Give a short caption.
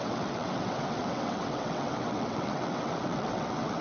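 A river in flood after heavy rain: fast, muddy, swollen water rushing and churning, with a steady rush of water noise.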